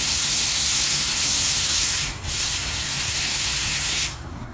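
Aerosol cleaner spraying from a can in two long bursts, with a short break just after two seconds in; the spray stops a little after four seconds.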